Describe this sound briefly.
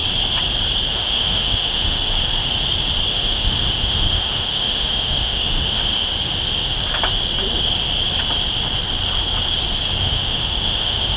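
Steady, unbroken high-pitched chorus of distant calling frogs, typical of spring peepers, with low wind rumble on the microphone.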